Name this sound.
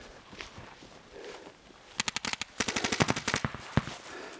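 paintball marker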